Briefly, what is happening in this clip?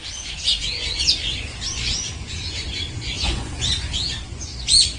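Eurasian tree sparrows chirping at a seed feeder: many short, high chirps in quick clusters, overlapping and continuous.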